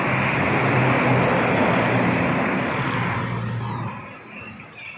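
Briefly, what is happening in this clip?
A motor vehicle passing by.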